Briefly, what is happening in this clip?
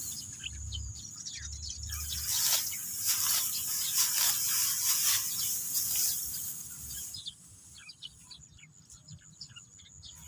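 A steady high insect buzz over the paddy, with crackling rustles of dry rice straw being cut by hand with a sickle.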